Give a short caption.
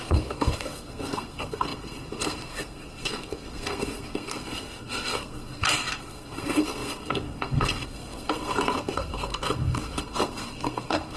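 Scattered knocks, clicks and clinks of tools and a shoe being handled at a cobbler's bench, with a few sharper knocks standing out.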